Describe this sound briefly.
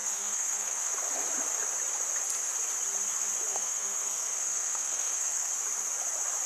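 Steady rush of a flowing river.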